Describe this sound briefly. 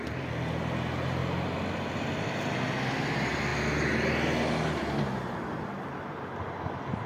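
A car passing on the road.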